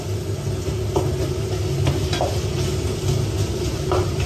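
Food sizzling as it fries in a pan, stirred with a wooden spatula that knocks lightly against the pan a few times.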